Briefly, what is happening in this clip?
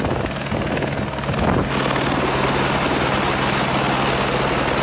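Turbine helicopter running on the ground with its rotor turning: a steady low beat with a steady high turbine whine.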